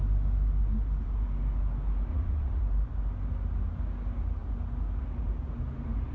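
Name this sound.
road traffic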